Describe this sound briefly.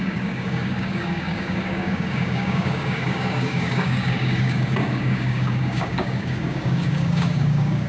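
A motor vehicle's engine passing by.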